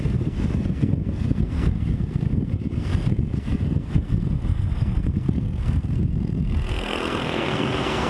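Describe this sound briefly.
Road and wind noise from a car driving at highway speed, a heavy rough rumble.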